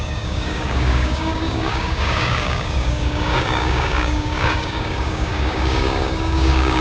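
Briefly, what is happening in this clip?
Electric RC helicopter (SAB Kraken 580 on 6S) in flight: a steady low drone from the main rotor, with the whir of blades and motor rising and falling in pitch again and again as it manoeuvres and passes by, running at its lowered head speed.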